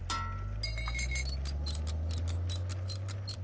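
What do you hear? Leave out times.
Honda car parts rolling, sliding and knocking across a wooden floor in a chain reaction: a low rumble of rolling metal that rises and falls in pitch.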